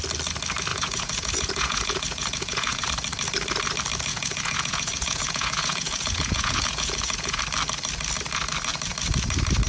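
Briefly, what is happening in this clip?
Wilesco toy steam tractor's small steam engine running fast under steam, giving a rapid, even ticking chuff.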